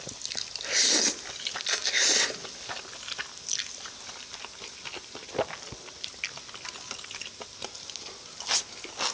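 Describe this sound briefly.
Close-miked eating: a person slurping spicy cold noodles and chewing.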